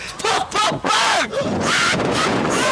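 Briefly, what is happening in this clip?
Two men screaming and yelling while riding a slingshot (reverse-bungee) ride, in long, held, wavering cries. Wind rushes steadily over the on-board microphone behind them.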